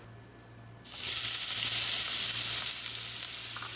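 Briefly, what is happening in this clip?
Chopped onion hitting hot oil in a frying pan.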